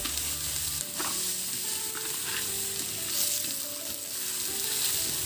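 Carrots and onions sizzling in hot oil in a steel wok while a spatula stirs and scrapes them around the pan.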